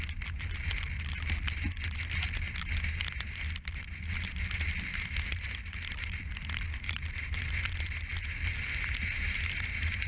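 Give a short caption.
Strong wind buffeting the yacht's deck-mounted camera microphone, giving a heavy steady rumble, with a steady high hiss of wind and sea and constant fine crackling from spray and water droplets hitting the camera.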